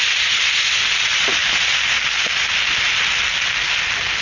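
Freshly added passata sizzling in a large steel frying pan over a campfire: a steady hiss that slowly dies down as the cold sauce takes the heat out of the pan.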